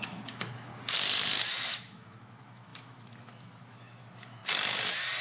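Handheld power tool run in two short bursts of just under a second each, about three and a half seconds apart, each with a whine as it spins up, over a steady low hum.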